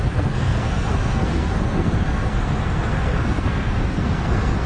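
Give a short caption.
Steady rush of wind buffeting the microphone of a camera riding along on a bicycle at race speed, heavy in the low end.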